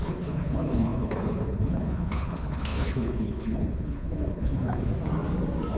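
Indistinct voices of other visitors talking in a stone-walled hall, with a few footsteps and knocks among them.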